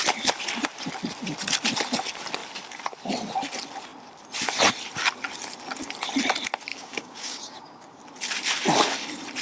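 Staffordshire bull terrier gnawing and biting on a mossy stick: a run of sharp wood cracks and crunches with dry leaves rustling, and snuffling breaths, two of them louder about four and a half and eight and a half seconds in.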